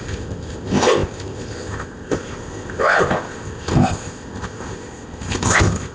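Backpack zipper being pulled in about four short strokes, the sharpest and loudest about three and a half seconds in.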